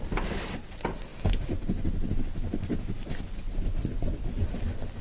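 Oil pastel worked rapidly across the surface of a painting: quick, scratchy back-and-forth strokes that pick up about one and a half seconds in.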